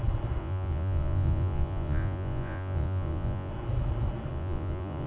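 Steady low outdoor rumble and hiss picked up by a webcam's microphone, with two faint short calls about two seconds in.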